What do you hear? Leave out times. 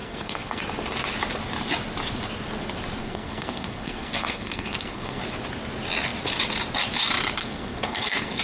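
A sheet of origami paper is folded and creased by hand, giving scattered short, crisp paper crinkles and rustles.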